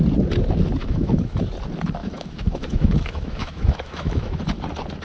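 Horse hooves clip-clopping on hard, dry dirt as horses are ridden at a steady pace, a quick irregular run of hoof strikes, the nearest from the ridden horse itself.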